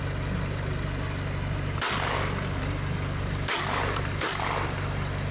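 Three shotgun shots: one about one and a half seconds in, then two more about three-quarters of a second apart around four seconds, each trailing off in echo, over a steady low hum.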